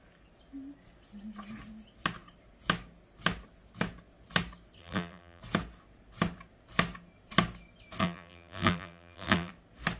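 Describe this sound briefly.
Kitchen knife shredding a head of white cabbage on a plastic cutting board.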